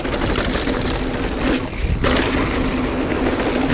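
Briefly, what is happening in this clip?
Mountain bike being ridden down a dirt trail: a continuous rush of wind and tyre noise with a steady low hum, broken by frequent knocks and rattles over bumps.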